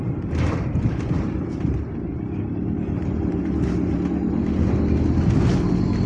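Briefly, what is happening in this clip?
Bus engine running as the bus drives, heard from inside the passenger saloon.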